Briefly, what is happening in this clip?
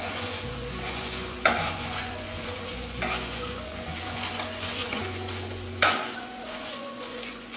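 Potato masher pressing and scraping onion-tomato masala as it fries in a nonstick pan, over a steady sizzle. There are a few sharp knocks of the masher against the pan.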